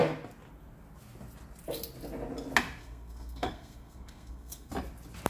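Metal clinks and knocks from a mechanic handling a motorcycle wheel on its balancing stand: a handful of separate knocks, the loudest a ringing knock right at the start and a quick double click near the end.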